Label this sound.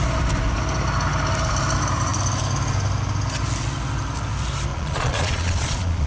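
vehicle engine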